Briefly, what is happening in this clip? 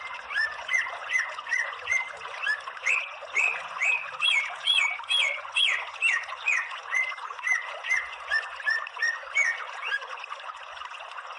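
Greater green leafbird (cucak ijo) calling.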